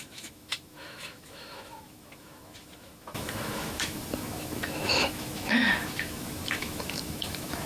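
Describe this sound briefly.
Close-miked chewing and wet mouth sounds of someone eating balut (boiled duck egg), with many short lip smacks and clicks.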